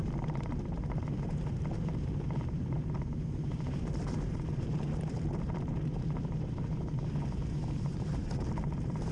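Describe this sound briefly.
Cannondale mountain bike rolling fast downhill on a wet gravel road: a loud, steady rumble of tyres and wind on the bike-mounted camera, with constant small clicks and rattles from the gravel and the shaking bike.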